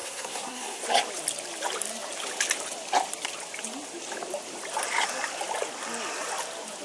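Water trickling and splashing, with faint voices of people talking in the background and a few short sharp clicks.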